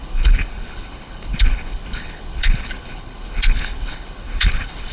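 Steady chopping: five sharp blows about a second apart, each a crack with a dull thud, as chunks are hacked loose from a block.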